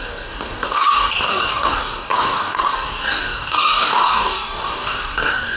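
Pickleball rally: paddles striking the hard plastic ball and the ball bouncing on the court, a string of sharp pocks about every half second to second, echoing in a large indoor hall.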